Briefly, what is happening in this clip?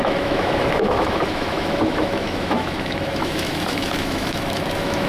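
Hitachi Zaxis 470 LCH excavator's diesel engine running steadily under working load, with a hydraulic whine that comes and goes. Scattered crunches and knocks from the bucket digging soil and dumping it into a truck are heard throughout.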